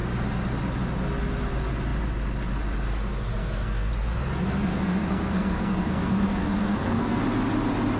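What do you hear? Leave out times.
Fendt 926 Vario tractor's six-cylinder diesel engine running steadily, heard from inside the cab.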